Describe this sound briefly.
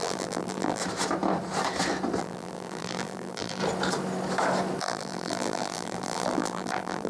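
Handling noises from assembling a foam model plane: scattered light clicks, knocks and rubbing as carbon rods are fitted through the fuselage's wooden wing mount and parts are handled on a wooden tabletop.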